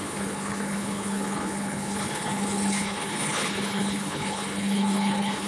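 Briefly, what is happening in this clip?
Steady drone of a vacuum-process (V-process) casting line's machinery.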